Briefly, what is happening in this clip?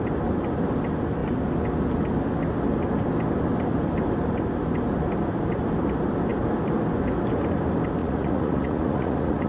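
Steady engine and tyre road noise heard inside a car's cabin while driving at highway speed.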